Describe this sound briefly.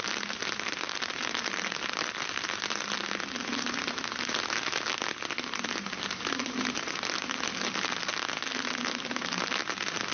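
Steady, dense crackling patter like rain on a surface.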